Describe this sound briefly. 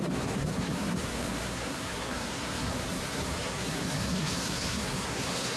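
Thunder rumbling over steady rain.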